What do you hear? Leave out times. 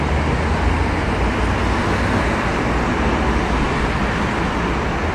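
Steady city traffic noise with an even low rumble, no single event standing out.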